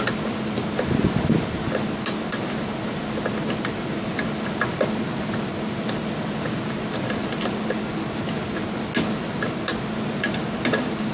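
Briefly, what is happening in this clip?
Lock pick working the pins of a Mul-T-Lock Interactive cylinder lock: scattered faint metallic ticks.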